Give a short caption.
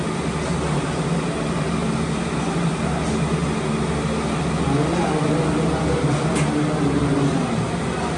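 A large batch of potato fries deep-frying in a gas-fired commercial fryer: a steady, dense sizzle of bubbling oil over a low machine hum.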